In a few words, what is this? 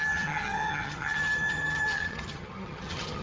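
rooster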